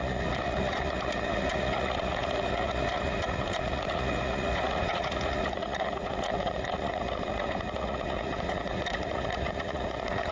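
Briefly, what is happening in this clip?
Helicopter cabin noise on an open-door flight: steady turbine whine and rotor drone with wind rush.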